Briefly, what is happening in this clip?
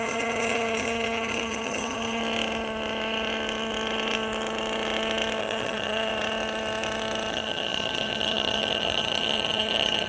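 Small engine of a radio-controlled model barge running on the water.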